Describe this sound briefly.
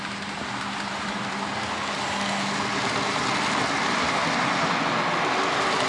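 N gauge model train running along the track.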